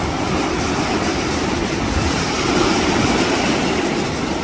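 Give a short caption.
Ocean surf breaking on the shore.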